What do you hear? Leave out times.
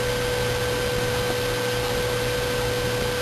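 A steady, unchanging high-pitched electrical whine with a fainter overtone, over a low hum and faint hiss.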